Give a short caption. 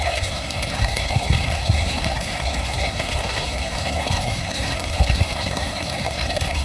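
Water trickling steadily in a shallow muddy ditch.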